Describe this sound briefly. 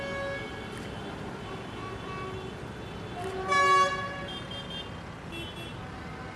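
Parade vehicles' horns tooting on and off over the steady rumble of passing tractor engines.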